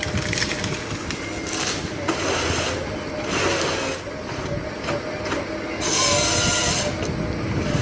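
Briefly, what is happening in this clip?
Tracked forestry harvester at work.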